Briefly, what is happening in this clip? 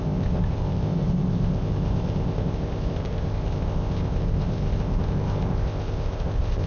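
In-cabin sound of a 2014 Mitsubishi L200's 2.5 DI-D four-cylinder turbodiesel driving along, its note stepping up and down as it changes speed, over tyre noise on a wet road and rain hitting the windscreen.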